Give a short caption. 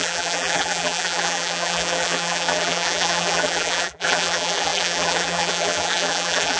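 Reciprocating saw with a new carbide-tooth blade cutting through cast iron pipe.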